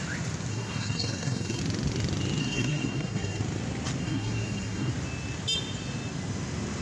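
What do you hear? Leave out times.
Steady hum of street traffic.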